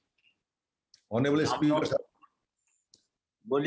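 Speech only: a man says two short phrases, the first about a second in and the second near the end, with silence around them.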